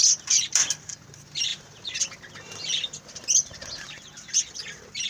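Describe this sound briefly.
A flock of budgerigars chattering.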